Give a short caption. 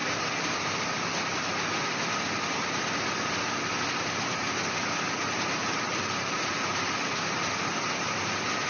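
Fiberglass mesh warp knitting machines running in production: a steady, dense mechanical noise at an even level, with a thin steady whine through it.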